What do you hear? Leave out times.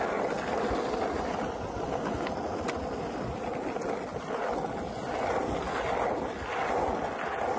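Skateboard wheels rolling over rough asphalt: a loud, continuous gritty rumble.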